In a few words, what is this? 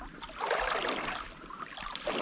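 kayak paddle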